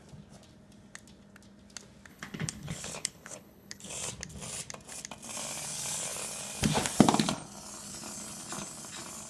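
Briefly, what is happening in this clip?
Scratching, rustling and light clicks of a cat playing with a remote-control toy mouse on a tile floor.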